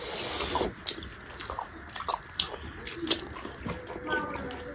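Close-miked mukbang eating sounds: people biting and chewing pieces of pork and rice, with irregular wet mouth clicks and a brief rush of noise at the start.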